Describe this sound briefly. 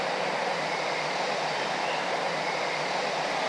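Steady rushing of a small river's current, an even water noise that keeps on without a break.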